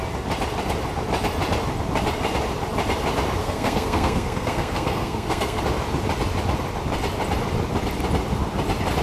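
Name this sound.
train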